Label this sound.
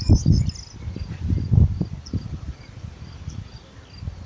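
insect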